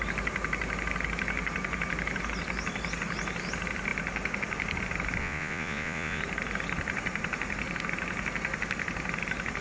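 Pair of diesel locomotives working up a grade at a distance: a low, steady engine rumble, with a fast rhythmic buzzing and a few short chirps above it.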